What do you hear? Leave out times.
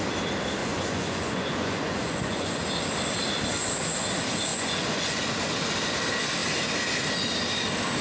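Intermodal freight cars of a BNSF train rolling past on a curve: a steady rumble of steel wheels on rail, with high-pitched wheel squeal coming and going throughout.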